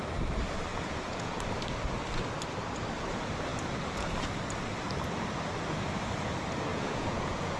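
Steady rush of a river running over a rocky riffle, with a few low wind bumps on the microphone and some light clicks in the first half.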